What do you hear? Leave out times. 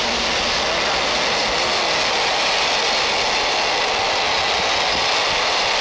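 Freight train of tank wagons behind an EH510 electric locomotive rolling past, wheels on rail making a steady, dense noise.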